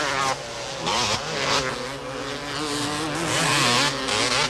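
Two-stroke motocross motorcycle engine revving hard, its pitch rising and falling quickly as the rider works the throttle over the track, with a sudden drop in level about half a second in.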